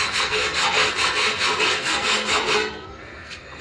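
A saw cutting through a stainless steel railing tube, with rasping back-and-forth strokes about three a second. The strokes stop just before three seconds in.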